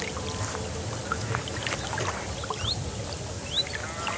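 Small boat on the water: low, steady lapping and rumble around the hull, with scattered light knocks and two short rising chirps near the end.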